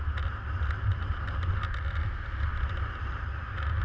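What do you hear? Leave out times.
Rushing airflow of a paraglider in flight buffeting the microphone: a steady low rumble with a hiss that swells and eases unevenly.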